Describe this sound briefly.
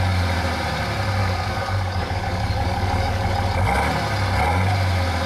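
A 2007 Dodge Ram 2500's Cummins inline-six turbodiesel heard at the tailpipe, idling and revved up and back down several times.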